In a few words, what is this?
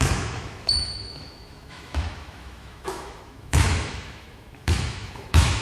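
basketball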